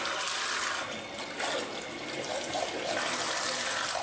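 A small electric underwater thruster running submerged in a stainless steel sink, churning and splashing the water in a steady rush.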